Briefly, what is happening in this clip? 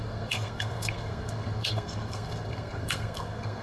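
Close-miked chewing of fried chicken, quiet, with a handful of sharp wet mouth clicks and smacks spread through.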